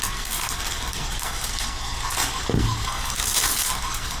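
Foil trading-card pack wrapper crinkling as it is handled and torn open, with a rustling burst about three and a half seconds in.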